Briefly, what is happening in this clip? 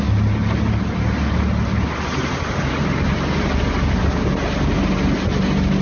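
A small boat's motor running steadily with a low, even hum as the boat cruises, with water rushing past the hull and wind buffeting the microphone.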